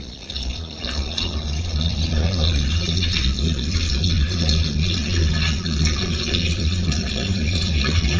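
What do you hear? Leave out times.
Kitchen faucet running a thin, steady stream of water into a stainless steel sink, faint and even.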